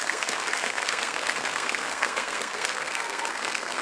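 Audience applause: many people clapping together, dense and steady.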